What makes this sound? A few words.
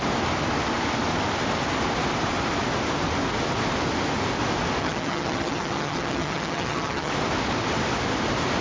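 river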